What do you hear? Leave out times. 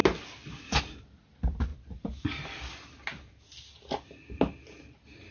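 Black melt-and-pour soap tires being popped out of a mold and set down on a marble slab: scattered light clicks and knocks with soft handling noise.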